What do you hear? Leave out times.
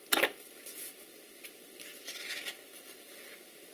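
Pages of a thin-paper instruction booklet being picked up and flipped through by hand: quick, faint paper rustles and flicks.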